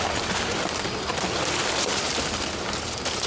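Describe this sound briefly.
Sapodilla fruit being picked by hand from the tree: leaves and branches rustling.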